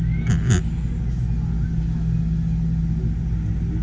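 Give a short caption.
Steady low mechanical hum heard inside an enclosed Centennial Wheel gondola.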